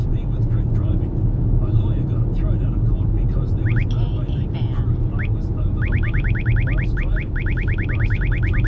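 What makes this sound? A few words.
radar detector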